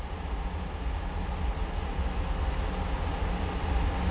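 Pickup truck engine idling: a steady low rumble that grows gradually louder.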